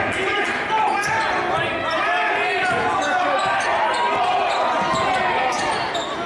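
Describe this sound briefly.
Live high school basketball play in a gym: a ball bouncing on the hardwood court and sneakers on the floor, under a steady mix of spectators' and players' voices that echo in the large hall.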